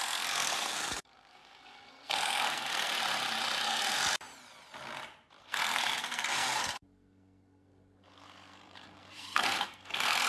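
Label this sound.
electric drill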